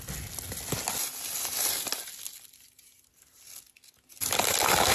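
Plastic bags and a foil-lined insulated bag crinkling and rustling as hands rummage through it. The rustling is soft at first, there is a brief silence in the middle, and it turns to loud crinkling near the end.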